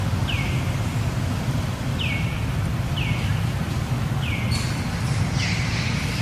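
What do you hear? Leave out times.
Outdoor ambience.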